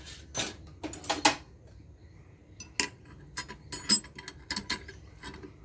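Steel tool pieces clinking and clicking against the metal head of a water pump as a bent flat bar is fitted over the shaft coupling to hold the shaft still: a string of irregular sharp metallic clinks, the loudest about one and a half seconds in and again midway.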